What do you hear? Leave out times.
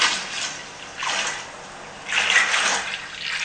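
Maida milk, a thin flour-and-water slurry, being poured from a vessel into hot sugar syrup in a steel pot: liquid splashing and gurgling in several surges.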